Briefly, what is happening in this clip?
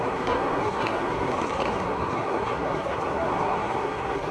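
Steady road and engine noise of vehicles driving.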